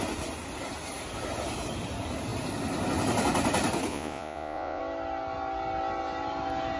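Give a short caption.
A CSX intermodal train's double-stack well cars and trailer cars passing close by: a steady loud rumble with wheel-on-rail clatter.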